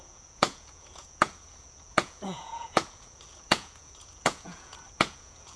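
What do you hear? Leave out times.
Glock 78 field knife's steel blade chopping into a rotten fallen tree.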